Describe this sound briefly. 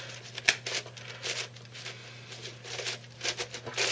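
Plastic clicking and rattling of a new, still unlubricated Super Pochmann Petaminx twisty puzzle as its layers are turned by hand. The clicks are irregular.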